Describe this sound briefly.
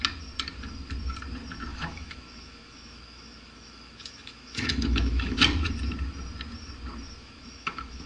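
Clicks, knocks and scraping as an upper-receiver vise block holding a .300 Blackout round is handled and clamped up in a steel bench vise, in several bouts of work. A steady pulsing chirp of crickets runs underneath.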